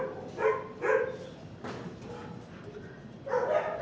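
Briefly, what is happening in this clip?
Dogs barking in shelter kennels.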